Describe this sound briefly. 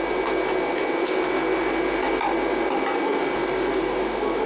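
A few light knocks and clinks as film-wrapped eggs go into a stainless steel saucepan of hot water and a metal spoon touches the pot.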